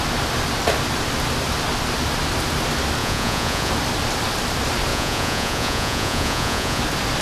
Warwick Blvd, Kansas City, MO - October 06 2018 thunderstorms binaural mic
binaural mic this time